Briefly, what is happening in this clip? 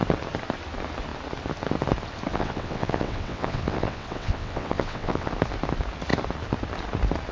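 Heavy rain falling steadily, with many separate drops hitting close by.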